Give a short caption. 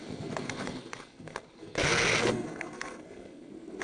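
Airsoft guns firing scattered single shots, heard as sharp clicks and snaps.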